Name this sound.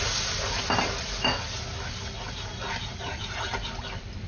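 sizzling pan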